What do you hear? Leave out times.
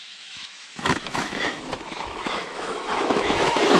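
A snowboard sliding down snow with the rider sitting on it: a steady rushing scrape of the board on snow mixed with wind on the helmet camera's microphone.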